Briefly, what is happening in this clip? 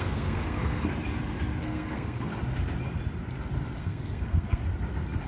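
A heavy vehicle passing close by on the road.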